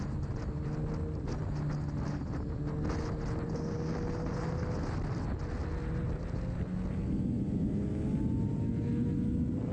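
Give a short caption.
Sport motorcycle engine running at road speed under heavy wind and road noise.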